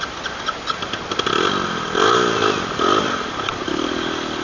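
Dirt bike engine revving, its pitch rising and falling in quick blips about two seconds in, then running at a steady pitch near the end.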